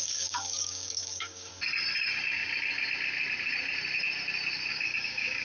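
Flatbread sizzling on a hot pan over a gas stove, a bright hiss for about two seconds. It then cuts abruptly to a steady, high-pitched droning sound with a faint low hum underneath.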